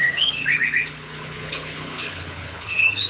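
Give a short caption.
White-rumped shama (murai batu) singing in its cage.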